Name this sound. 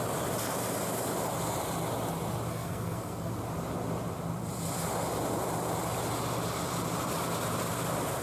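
waves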